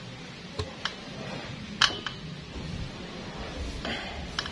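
A few light clicks and taps, the loudest about two seconds in, as a round metal engine cover with sealer on its edge is pushed onto the Yamaha Mio engine by hand and seated.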